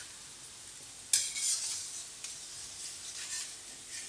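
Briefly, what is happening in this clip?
Sabudana vadas deep-frying in hot oil in an iron kadai, sizzling steadily.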